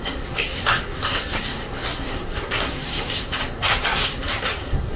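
Sheet of paper being handled, a few short crinkling rustles, over a faint steady room hum.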